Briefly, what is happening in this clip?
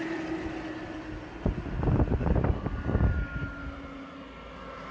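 Motorlet M701C-500 centrifugal-compressor turbojet spooling down after shutdown: a whine of several tones falling steadily in pitch over a rushing noise that fades away.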